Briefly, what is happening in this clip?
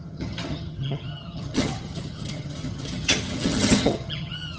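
Fabric being positioned with soft rustles and a few light taps.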